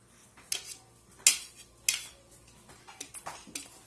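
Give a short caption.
Metal forks and spoons clinking and scraping against plates as children eat, in scattered sharp clicks.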